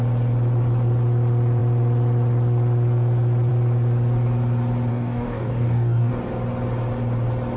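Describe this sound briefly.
Cessna 182's six-cylinder piston engine and propeller running at full takeoff power, a loud, steady low drone heard inside the cabin through the takeoff roll and climb-out.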